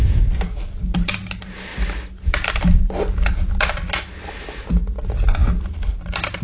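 Hard plastic card cases and graded card slabs clicking and clacking against each other as they are picked up and stacked in the hand, a scattered series of light clicks.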